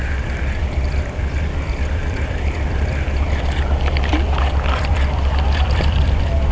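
Wind rumbling on the microphone, slowly growing louder. From about halfway, light clicks and rustles of a spinning rod and reel being handled, with a louder thump near the end.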